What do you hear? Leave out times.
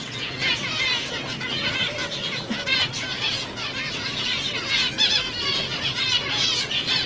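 A flock of zebra finches in an aviary chattering with many short overlapping calls.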